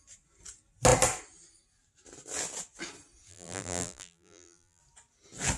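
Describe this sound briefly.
Scraping and rubbing of a white plastic hose-end insert being twisted and pulled out of a green garden hose with pliers, in irregular bursts.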